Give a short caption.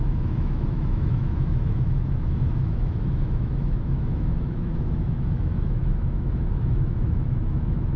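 Steady low road rumble and engine drone inside a BMW's cabin, cruising at motorway speed.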